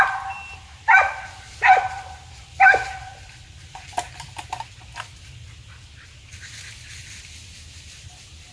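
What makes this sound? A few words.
dog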